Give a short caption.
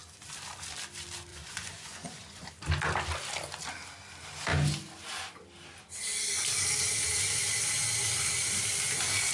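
Hands rubbing shampoo lather into a Maltese dog's wet coat in a basin of water, with soft squelching and splashing.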